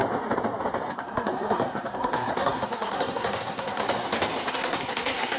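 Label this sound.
passing train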